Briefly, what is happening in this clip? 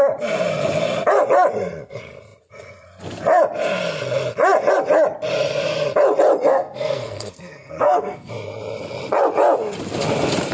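Rottweiler barking and growling in repeated bursts.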